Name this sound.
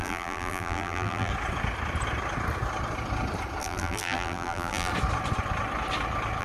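truck engine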